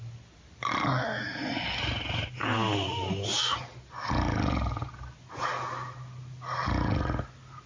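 A man snoring in his sleep. About a second in, a run of four or five heavy, rasping snoring breaths begins, one of them with a wavering, fluttering rattle.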